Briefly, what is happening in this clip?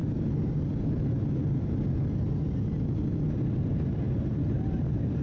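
Jet airliner's engines at take-off power and its wheels rumbling on the runway during the take-off roll, heard inside the cabin: a loud, steady rumble.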